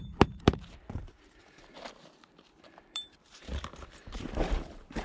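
A magnetic roofing hatchet driving roofing nails through asphalt shingles: five quick strikes about a third of a second apart, then a single strike about three seconds in. Scuffing and rustling on the shingles follow.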